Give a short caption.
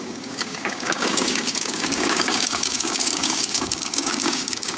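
Hard plastic wheels of a child's ride-on toy rolling over concrete.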